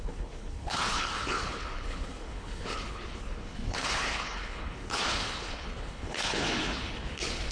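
Badminton rally: a racket hits the shuttlecock about six times, roughly a second apart, each a sharp smack with a short echo in the hall. The hits are faint.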